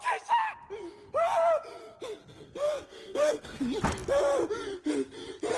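A frightened man gasping and panting in short, high voiced gasps, several a second, with a bump about four seconds in.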